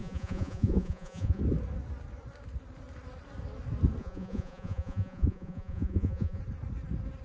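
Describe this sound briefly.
Flies buzzing in a steady drone, with gusts of wind rumbling on the microphone.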